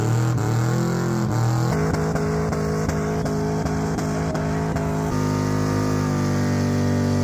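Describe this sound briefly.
Engines of cars and trucks doing burnouts: revving hard, rising and falling in pitch.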